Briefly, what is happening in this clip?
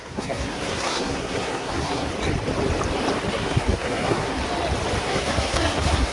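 River water rushing and splashing around an inflatable raft, with wind buffeting the microphone.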